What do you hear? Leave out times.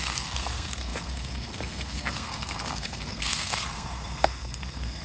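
Instant noodles, sausages and chicken cooking in a steel wok on a portable gas stove: a steady sizzle and bubble, with a silicone spatula stirring and scraping in the pan.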